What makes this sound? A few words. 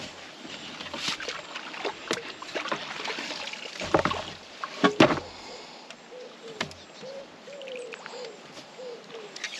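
pigeon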